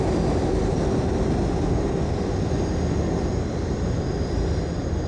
Trains and pigeons in Queens, New York.
NY, USA, 7 September 2010